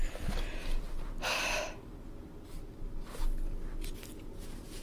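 A person's sharp exhale, a single loud breath about one and a half seconds in, then a few faint clicks and rustles of handling.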